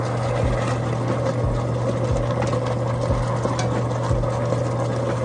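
Soy sauce bubbling and sizzling as it reduces around chunks of pork in a pot on an induction cooktop, a steady noise over a low hum, with light clicks of metal tongs turning the meat.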